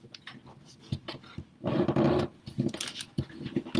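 A sheet of origami paper being folded and creased by hand: rubbing and rustling as fingers press the fold flat, loudest about halfway through, with a few short crisp crinkles.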